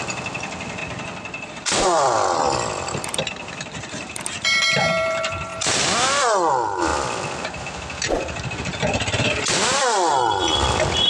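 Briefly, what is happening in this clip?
Heavy-duty pneumatic impact wrench loosening the wheel nuts of a tractor trolley wheel, running in about five bursts; each burst starts loud with a whine that falls in pitch.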